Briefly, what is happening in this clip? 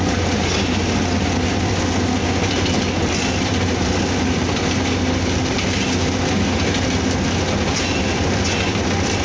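Hitachi diesel-electric locomotive running steadily, heard from inside its cab, with a steady low rumble from engine and wheels on the rails.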